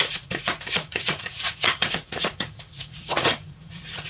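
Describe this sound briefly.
A tarot deck being shuffled by hand.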